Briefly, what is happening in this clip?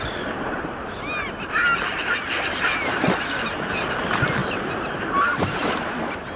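A colony of penguins calling: many short honking calls overlapping one another, over a steady wash of surf.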